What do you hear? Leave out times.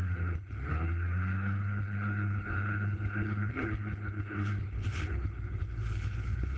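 Race jet ski engine running hard at high revs.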